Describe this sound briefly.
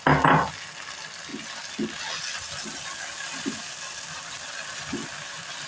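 Chopped tomatoes and onions sizzling in hot oil in a nonstick frying pan.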